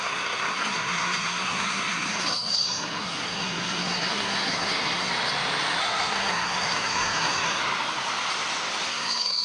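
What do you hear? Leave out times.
Busy bus-stop street noise with a Karosa B 961 articulated city bus's diesel engine running close by.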